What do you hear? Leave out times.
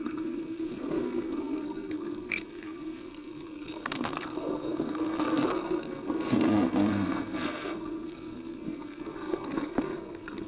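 Water sloshing and gurgling, heard muffled through a camcorder's microphone sealed inside a plastic phone case.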